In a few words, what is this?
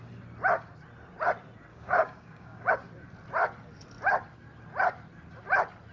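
dog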